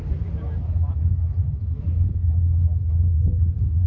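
A steady low engine rumble, with indistinct voices over it in the first couple of seconds.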